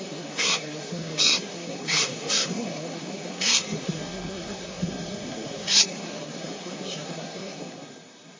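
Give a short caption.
Barred warbler calls at its nest.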